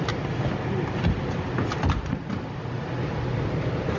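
A few sharp knocks and clunks over a steady low rumble, the loudest about two seconds in, as the rear seat of a BMW M3 is pulled loose in the cabin.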